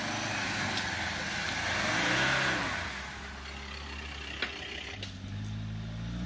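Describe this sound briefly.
Troller 4x4 engines revving up and down as the vehicles crawl over a rough dirt trail, the sound changing abruptly a few times as one vehicle gives way to the next.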